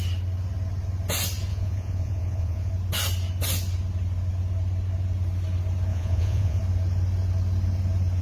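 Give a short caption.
Air-ride suspension on a bagged 2000 Chevy S10 Xtreme being worked from the switches.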